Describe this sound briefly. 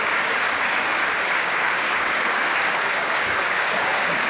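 Large crowd applauding steadily, with no break in the clapping.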